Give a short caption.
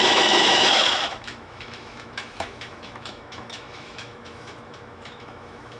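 Breville Control Grip immersion blender's motor head running on its chopper bowl, pureeing peaches and chili peppers.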